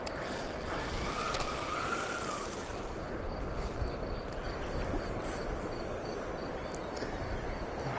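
Small inline fishing reel on a side-nod rod, its ratchet giving irregular clicks as line is handled at the spool, over a steady outdoor background hiss.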